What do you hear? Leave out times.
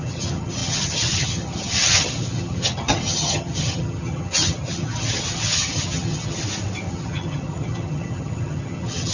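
A gas stove burner heating an empty wok.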